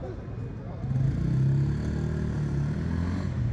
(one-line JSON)
{"title": "Cl. 4 Sur, Bogotá, Colombia - park at 3pm", "date": "2021-05-27 15:30:00", "description": "Children and adolescents playing soccer while vehicles circulate in the surroundings", "latitude": "4.59", "longitude": "-74.09", "altitude": "2577", "timezone": "America/Bogota"}